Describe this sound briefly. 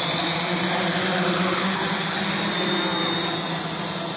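Octocopter's eight electric motors and propellers whirring as it lifts off and climbs away.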